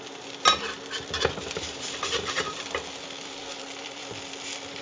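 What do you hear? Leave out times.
Cheese arepas sizzling in oil in a cast iron skillet, while a metal spatula scrapes and knocks against the pan as they are lifted and turned. There are several knocks.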